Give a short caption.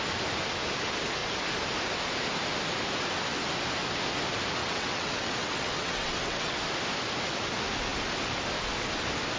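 Wallaman Falls, a tall single-drop waterfall, plunging onto the rocks and pool at its base: a steady, dense rush of falling water and spray.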